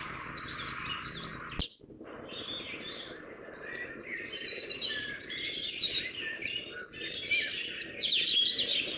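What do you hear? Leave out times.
Woodland birds singing, several at once: a dense mix of quick chirps, whistles and trills.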